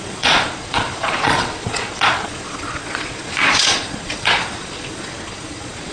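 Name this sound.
tin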